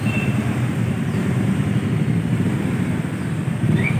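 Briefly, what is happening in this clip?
Steady low rumble of street traffic, with a few faint short high chirps scattered through it.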